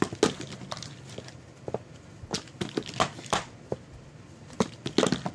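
Plastic fidget sticks tapping and clattering on cardboard brick blocks as they are flicked and flipped: about a dozen sharp, irregular clicks and knocks.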